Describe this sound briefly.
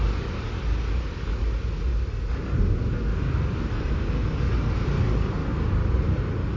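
A steady rushing noise with a heavy low rumble, even and without any tune or beat.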